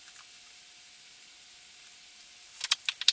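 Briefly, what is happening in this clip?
Books being handled and set on a shelf: scattered light clicks and knocks over a steady faint hiss and thin tone.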